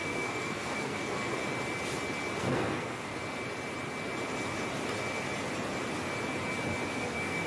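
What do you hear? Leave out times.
Circular-saw sawmill line running: saw motors and chain feed conveyor make a steady roar with a constant high whine.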